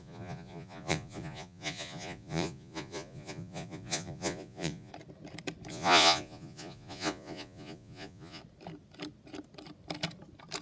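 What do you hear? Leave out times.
Hexbug BattleBots Witch Doctor toy robot clicking and clattering, plastic parts knocking, over a faint small-motor hum.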